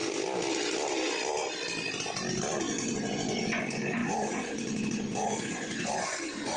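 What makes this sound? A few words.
chainsaw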